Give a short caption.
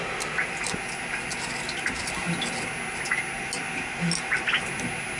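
Scattered light metallic clicks and taps of a small steel blank and clamp being handled and tightened with an Allen key on a milling fixture, at irregular intervals over a steady faint hiss.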